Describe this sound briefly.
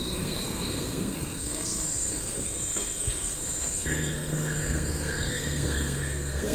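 Tropical forest ambience dominated by a steady, high-pitched drone of insects.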